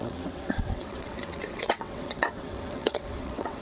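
Scattered light clicks and taps of small hard objects being handled, with a dull thump about a second in, over a low steady hum.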